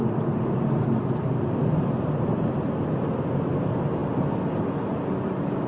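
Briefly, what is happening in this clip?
Steady road and engine noise heard from inside a moving car's cabin: a low, even rumble of tyres on tarmac and the engine at a constant cruise.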